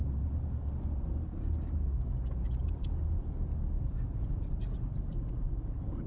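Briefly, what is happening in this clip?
Car driving on the road: a steady low rumble of engine and tyre noise, with faint scattered clicks.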